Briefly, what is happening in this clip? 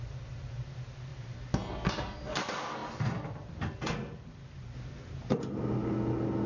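Kitchen work over a steady low hum.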